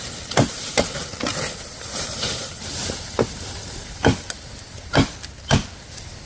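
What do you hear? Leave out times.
Repeated chopping with a blade.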